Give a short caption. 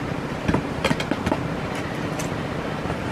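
Split sticks of firewood knocking and clicking against each other as they are handled and pulled from a canvas wood bag.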